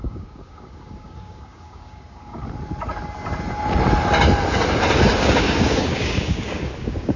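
A JR West 521 series two-car electric train passing at speed. Its running noise builds from about two and a half seconds in, is loudest as it rushes past, and falls away near the end. Wind buffets the microphone throughout.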